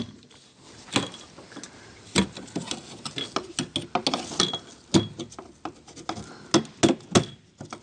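Small hand tool working under a pickup's chrome windshield molding, prying at the trim clips, with irregular clicks, taps and scrapes.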